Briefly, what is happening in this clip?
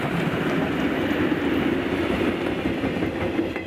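Class 50 steam locomotive 50 3648 with two gas tank wagons passing close by.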